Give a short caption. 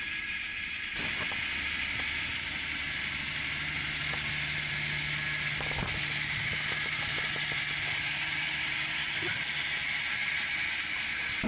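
Claas Arion 640 tractor with an Amazone fertiliser spreader running at a distance across a field: a steady low engine hum under a steady hiss, with a few faint clicks.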